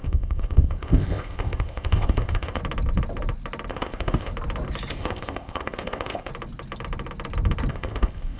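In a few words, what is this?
fish splashing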